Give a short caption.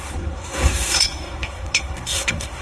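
Scattered metallic clinks and taps of a long ratchet and crow's-foot wrench being fitted onto a hydraulic hose fitting, over a low steady hum.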